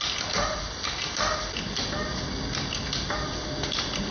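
Manual hydraulic pipe bender being pumped by hand, its pump handle and linkage giving irregular sharp metallic clicks, a few a second, as the ram bends a steel tube.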